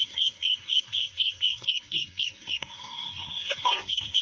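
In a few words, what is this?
duckling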